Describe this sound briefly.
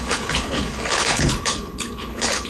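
Kettle-cooked sweet potato chips being crunched while chewed: a run of faint, irregular crisp cracks.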